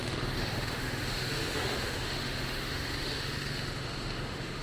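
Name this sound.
vehicle engine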